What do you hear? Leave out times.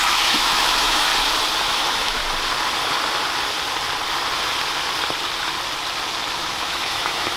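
Liquid poured into a black wok over a wood fire, with scattered crackles.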